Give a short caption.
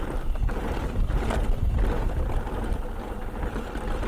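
Mountain bike riding down a rough, rocky trail: tyres rumbling over stones and the bike rattling and clattering throughout.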